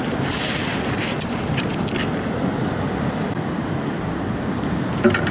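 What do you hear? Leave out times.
Steady wind rushing over the microphone, with the rustle and scrape of a paper-wrapped firework shell being handled and lowered into its mortar tube.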